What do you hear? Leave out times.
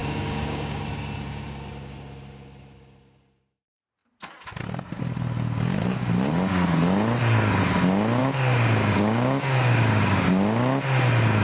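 1960 MGA Twin Cam's 1.6-litre twin-overhead-cam four-cylinder engine running steadily.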